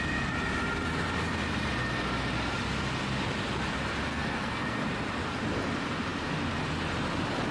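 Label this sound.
siren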